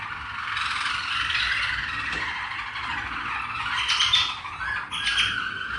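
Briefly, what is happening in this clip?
Several small cage birds chattering and squawking nonstop, with louder spells of calls a few times.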